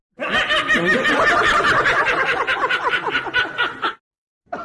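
Men laughing hard in a fast run of repeated ha-ha bursts lasting about four seconds.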